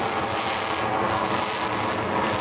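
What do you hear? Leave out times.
Four Boeing F/A-18 Super Hornets with GE F414 turbofan engines flying low overhead in diamond formation: a loud, steady jet roar whose tone slowly falls in pitch.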